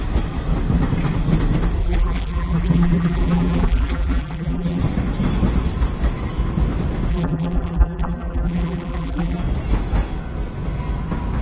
Pinghe St., Dadu Dist. 台中市 - Walk along the tracks
Walk along the tracks, Factory sound, Traffic sound, train runs through